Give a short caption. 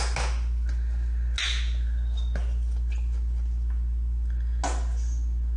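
A few sharp clicks and taps from handling a tube of acrylic paint and its cap while white paint is squeezed onto a wooden board.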